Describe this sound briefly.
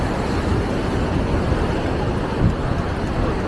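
Wind buffeting the microphone in a steady, uneven low rumble, over the wash of ocean surf.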